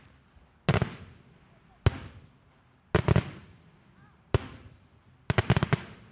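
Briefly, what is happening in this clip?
Daytime fireworks.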